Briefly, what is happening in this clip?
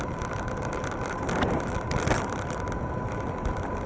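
Wind and road noise from a fast electric-bike ride, with a steady whine from the EasyMotion Nitro Cross's electric assist motor.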